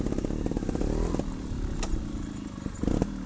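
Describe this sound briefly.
Trials motorcycle engine running at low speed, its pitch rising and falling again and again with short throttle blips, with occasional knocks as the bike works over rocks.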